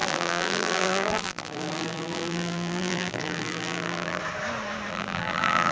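Rally car engines at high revs on a tarmac stage: a Citroën C4 WRC revving through a bend, then, after an abrupt cut about one and a half seconds in, a Renault Clio rally car approaching under power with a gear change about three seconds in.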